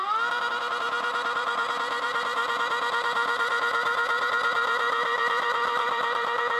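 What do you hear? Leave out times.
Modified John Deere lawn tractor engine giving a couple of short revs.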